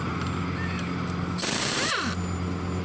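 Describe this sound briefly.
Pneumatic impact wrench on a truck's wheel nuts, hammering in about five short bursts, over the steady hum of an idling engine.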